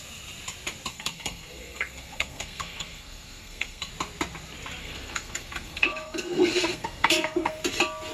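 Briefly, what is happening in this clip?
Onion, garlic and ginger sizzling in hot coconut oil while a spoon stirs and scrapes them around a metal pan, its strokes clicking against the pan.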